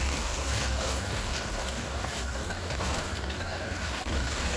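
A pot of chicken stew boiling: a steady bubbling hiss with faint scattered pops.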